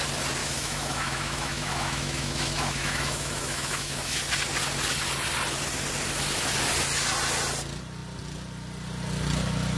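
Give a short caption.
Gas-engine pressure washer running, its spray jet hissing hard against a cast-aluminium automatic transmission case.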